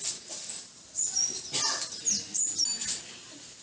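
Small birds chirping, a handful of short, high, falling notes in the middle seconds, with a few sharp clicks or knocks among them.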